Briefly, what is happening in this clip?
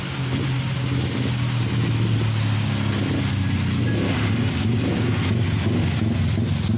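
Pressure washer running: a steady motor-and-pump hum under the hiss of a water jet spraying onto a car.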